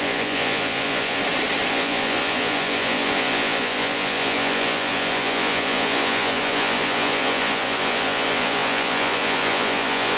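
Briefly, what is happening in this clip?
Whitewater mountain river rushing over boulders, a steady, loud continuous rush of water.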